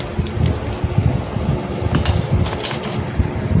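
Hands handling a plastic parcel bag and a small metal cutter, giving scattered short clicks and rustles, with a denser cluster about two seconds in.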